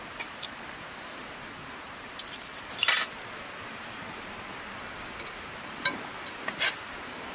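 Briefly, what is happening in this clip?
A metal serving spoon clinking and scraping against a metal platter as rice is dished out: scattered sharp clinks.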